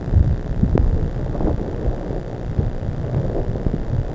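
Low, muffled rumble of wind and snow buffeting a helmet camera's microphone while skiing through deep powder. One sharp click about half a second in.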